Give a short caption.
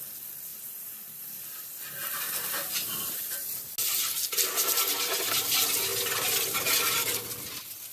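A run of workshop sounds.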